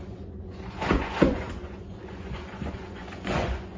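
Kitchen knife cutting through green leaf lettuce onto a wooden cutting board: two short cuts about a second in, then a softer rustle of the leaves being gathered together.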